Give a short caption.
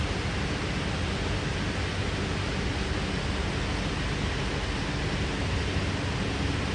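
Cabin running noise of a Sydney Trains K-set double-deck electric train on the move: a steady rumble of wheels on track.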